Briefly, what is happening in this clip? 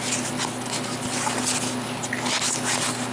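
Stiff game cards handled by hand.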